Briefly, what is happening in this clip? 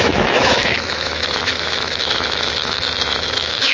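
Close handling noise on the phone's microphone.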